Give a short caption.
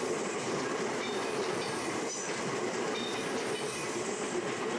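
An Odakyu Romancecar limited-express train runs past at close range, its wheels rumbling and clattering on the rails. A level-crossing warning bell keeps dinging over the train noise.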